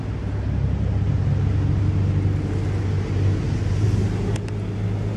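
A black-and-white domestic cat purring close to the microphone: a steady low rumble with a fast, even pulse, a little louder in the middle.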